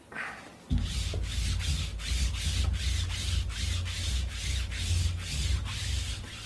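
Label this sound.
lint roller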